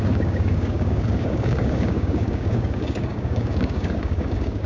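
ATV engine running steadily as the machine rides along a rocky dirt trail, with a few sharp knocks from the rough ground.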